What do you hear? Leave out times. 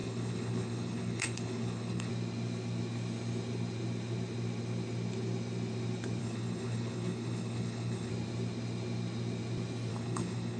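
Sharp clicks of a Honda Civic key fob's plastic case halves snapping apart as it is pried open.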